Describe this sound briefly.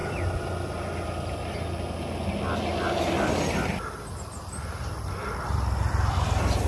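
Mountain bike rolling past on an asphalt road.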